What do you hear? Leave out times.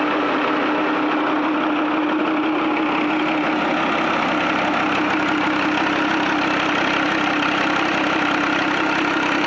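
HMT 3511 tractor's diesel engine running steadily, driving a PTO-powered generator, with a steady hum.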